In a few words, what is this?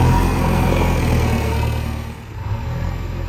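diesel engine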